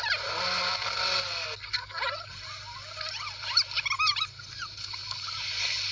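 Soundtrack of a Betacam tape played back on a Sony BVW-35 deck through the monitor's speaker: steady hiss and a low hum, with irregular short chirping squeaks clustered in the middle.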